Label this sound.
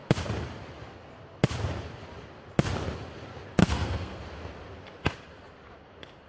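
fireworks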